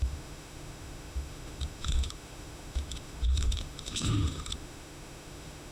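Irregular sharp clicks and dull knocks picked up on an underwater camera's housing, a small cluster about one and a half seconds in and a denser run from about three to four and a half seconds in, over a faint steady hiss.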